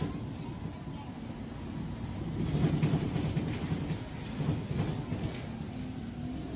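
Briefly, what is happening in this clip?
Inside a moving Alexander Dennis Enviro 400 double-decker bus: the drivetrain runs with a steady drone that drops out and returns in long stretches. Road noise rises and falls as the bus pulls away and slows, with scattered knocks and rattles from the body.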